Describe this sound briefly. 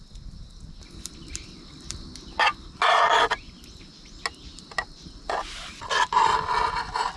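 Metal spoon scraping and clinking in a metal mess tin a few times while eating, with a steady high hum and scattered small crackles from the campfire.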